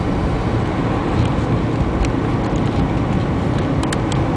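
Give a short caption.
Steady road noise heard from inside a moving car: engine and tyres running on asphalt.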